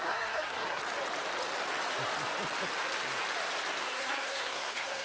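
A large audience applauding steadily in response to a comedian's punchline.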